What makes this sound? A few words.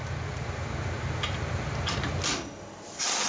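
impact wrench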